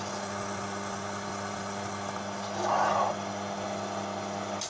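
Proxxon PD 250/e mini lathe running with a steady motor hum while a high-speed steel end mill in the tailstock chuck squares the bottom of a drilled hole in a leaded mild steel part. There is a brief louder patch of noise about three seconds in, and the sound cuts off suddenly with a click near the end.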